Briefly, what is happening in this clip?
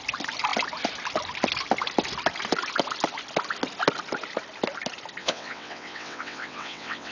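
Rainwater trickling and dripping into a street storm drain, a continuous patter of small drips.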